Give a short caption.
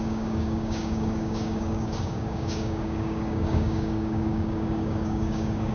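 Steady low mechanical hum with a rumble beneath it. A few faint, sharp clicks are scattered through.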